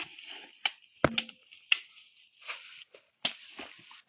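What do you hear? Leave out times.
Irregular sharp chopping knocks of a sickle hacking cassava roots off their stems, about a dozen spread unevenly, over a faint steady hiss.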